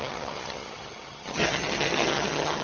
嵵裡沙灘, Magong City - Sound of the waves
At the beach, Windy, Sound of the waves
Zoom H6+Rode NT4